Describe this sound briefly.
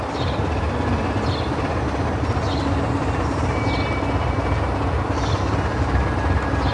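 A Class 24 diesel locomotive's Sulzer six-cylinder engine running steadily at low revs as the locomotive creeps along, a continuous low rumble.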